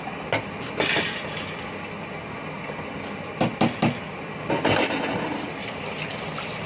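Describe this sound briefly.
Kitchen clatter: scattered sharp clinks and knocks of dishes and utensils against the counter and bowls, with water running at the sink.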